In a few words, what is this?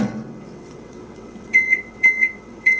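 microwave oven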